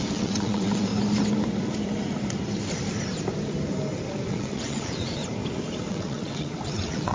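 High, thin squeaking calls, each rising then falling, repeated about once every two seconds.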